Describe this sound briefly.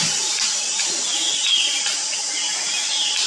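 Outdoor ambience of birds chirping over a steady insect drone, with scattered sharp clicks and taps.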